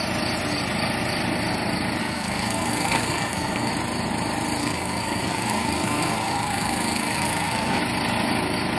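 Steady outdoor background noise with a faint, even chirping about two or three times a second, typical of field crickets.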